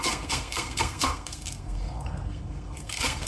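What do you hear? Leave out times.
Chef's knife chopping spring onion on a wooden cutting board.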